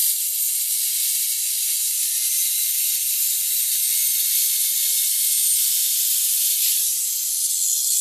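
Handheld electric circular saw running and cutting along a clamped pine board, a steady high hissing noise that stops abruptly near the end.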